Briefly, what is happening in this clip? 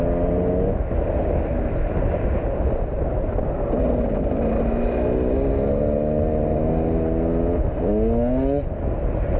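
KTM EXC two-stroke dirt bike engine being ridden hard, its pitch repeatedly climbing and falling as the throttle opens and closes through the gears.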